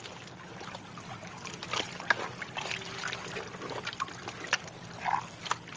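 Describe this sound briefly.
Thick wet mudflat mud squelching, with irregular sharp wet pops, smacks and sucking sounds as a mud-covered body pushes and drags through it.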